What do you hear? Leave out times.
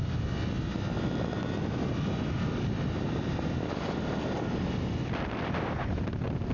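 Suzuki GSX-8R's 776 cc parallel-twin engine pulling hard under full acceleration, heard from the rider's seat with heavy wind noise on the microphone.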